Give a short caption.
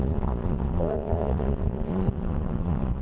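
Lamborghini Huracán's V10 through a GMG aftermarket exhaust, heard at the tailpipes as the car slows: the note falls steadily in pitch and jumps back up several times with the shifts.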